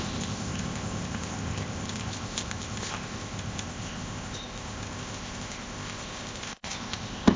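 Vegetables sizzling on a charcoal grill over hot briquettes, a steady hiss with scattered small crackles and a few sharper clicks.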